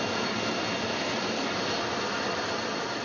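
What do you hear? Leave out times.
Jet aircraft engine running steadily, heard from inside the cockpit during landing rollout and taxi: a constant whine with high steady tones over a loud rushing noise.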